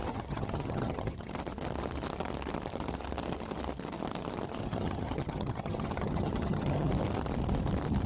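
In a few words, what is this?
rain on tent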